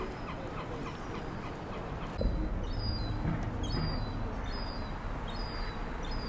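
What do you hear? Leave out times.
Young gulls calling.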